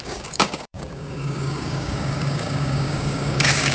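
A steady low mechanical hum. Near the end comes a short crinkle of a plastic bag of frozen fruit being handled. There is a sharp click just before the hum begins.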